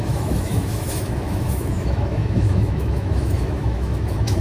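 A tram running along its track: a steady low rumble with a few faint clicks.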